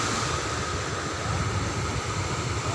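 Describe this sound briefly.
Sea surf breaking and washing up on a sandy beach: a steady rushing noise with a low rumble.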